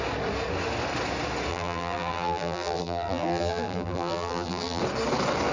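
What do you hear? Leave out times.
Pickup truck engines revving hard up and down again and again in a burnout, over the hiss and squeal of spinning tyres.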